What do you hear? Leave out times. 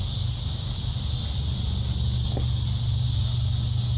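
Steady chorus of insects, an even high trill, over a constant low rumble.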